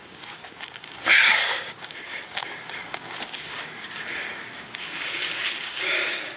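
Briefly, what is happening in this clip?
Gloved hand scraping and clawing at packed dirt around a buried glass bottle: crumbling soil, pebbles and glass shards clicking and rattling.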